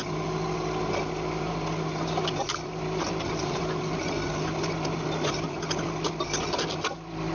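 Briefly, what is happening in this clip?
NT18K mini excavator's engine running steadily under work, with repeated clanks, bangs and rattles as the bucket tears at a shed of wood and corrugated sheet metal.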